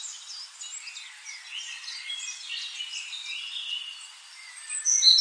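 Small birds chirping and twittering in a busy chorus of short high calls, with a louder, clear, high whistled note from about four and a half seconds in.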